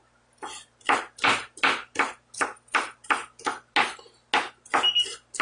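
Kitchen knife chopping dill pickles on a wooden cutting board: a steady run of sharp knife strikes on the wood, about three a second.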